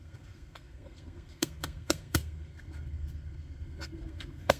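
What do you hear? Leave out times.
Boxing gloves hitting red focus mitts.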